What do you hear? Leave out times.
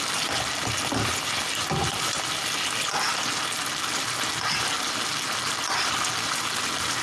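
Chicken breasts, peppers and onions sizzling in sauce in a skillet: a steady hiss broken by clinks and scrapes of a silicone spatula and a spoon stirring and basting against the pan.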